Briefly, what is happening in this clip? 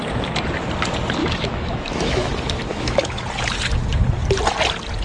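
Spring creek water running steadily.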